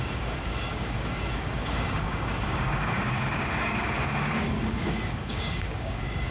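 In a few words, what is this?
dump truck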